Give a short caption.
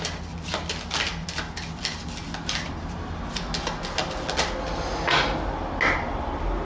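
A tarot deck being shuffled by hand: a quick, uneven run of soft clicks as the cards slip off one another.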